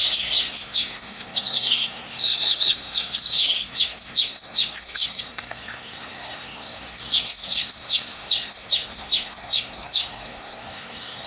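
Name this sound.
bird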